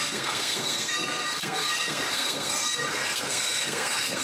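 A steady, loud hiss with a few thin high tones running through it and a few faint ticks.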